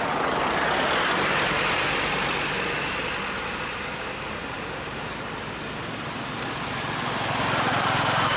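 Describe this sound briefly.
Road traffic passing.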